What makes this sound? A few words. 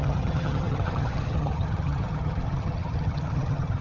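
motorcycle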